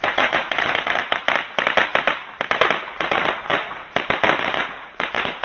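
A long string of firecrackers going off: rapid, irregular sharp bangs, many a second, in bursts with short lulls between.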